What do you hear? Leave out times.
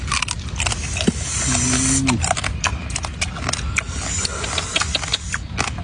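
Close-up cracking and crunching of a raw crustacean's shell as it is chewed and picked apart by hand: many short sharp clicks over a steady low rumble.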